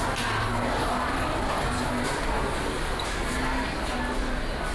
Eslite Bookstore, Sec., Xinsheng S. Rd. - Stairwell
inside the Bookstore, Stairwell, Sony PCM D50 + Soundman OKM II
Taipei City, Taiwan, 7 August